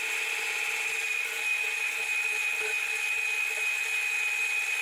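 Kenwood hand blender motor running with a steady high whine, blending beaten eggs in its plastic beaker.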